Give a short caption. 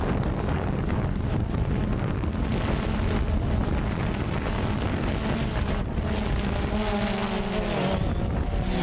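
DJI Phantom 2 quadcopter's motors and propellers buzzing steadily in flight, heard close up from the camera on board, mixed with wind on the microphone.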